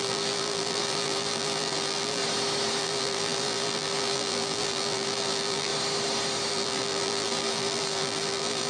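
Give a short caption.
Delta wood lathe running at a steady speed: a constant motor whine over an even hiss, with no change in pitch or level.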